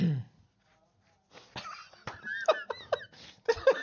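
A man laughing. There is a short burst at once, then about a second of quiet, then stifled, breathy laughter in broken, high-pitched snatches that builds toward the end.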